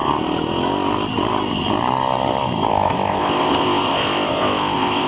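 Four-stroke single-cylinder pit bike engine under hard riding, its pitch rising and falling as the throttle is opened and closed and gears are changed.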